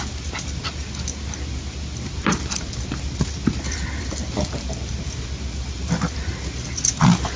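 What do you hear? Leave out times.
Small dog moving about and jumping, with a few short sharp sounds.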